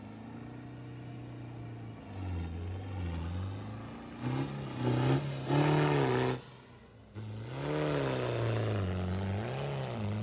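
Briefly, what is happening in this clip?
Off-road 4x4 trucks' engines revving hard as they push through deep mud, the pitch swooping up and down over and over.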